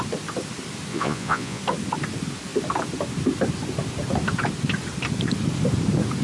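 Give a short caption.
Water lapping against the hull of a small boat sitting still on open water, a low wash with many small irregular splashes and knocks, and a little wind.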